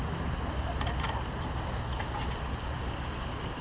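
Wind buffeting the camera's microphone in a steady low rumble, over the splashing of fountain jets.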